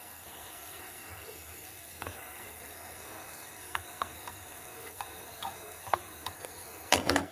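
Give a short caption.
Small gas torch hissing steadily while a cracked copper pipe joint is soldered.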